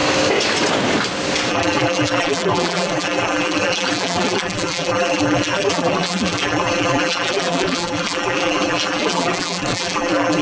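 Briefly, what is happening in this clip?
Offset printing press running: steady, rhythmic mechanical clatter with dense clicking over a pulsing hum.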